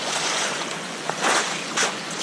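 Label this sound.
kayak paddling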